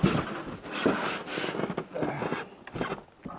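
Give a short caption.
A heavy 12-inch sliding compound miter saw being wrestled out of a tight-fitting cardboard box: the packaging scrapes and rubs.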